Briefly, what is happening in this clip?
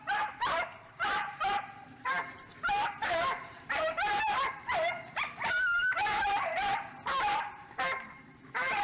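A pack of beagles baying while running a hare.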